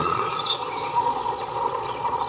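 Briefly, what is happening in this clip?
Wild songbirds: a few short high chirps.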